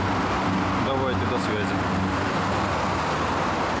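Yamaha XT1200Z Super Ténéré's parallel-twin engine idling steadily.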